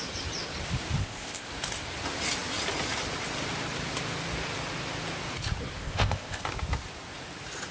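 Outdoor hiss with scattered light clicks and knocks as split bamboo slats are handled and set on a log-frame platform.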